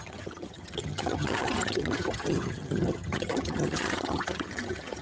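Footsteps on wooden dock planks: irregular soft knocks among light rustling.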